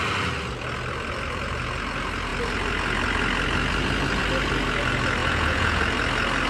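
Ford F-350 pickup's engine running at idle, a steady low rumble with an even hiss over it.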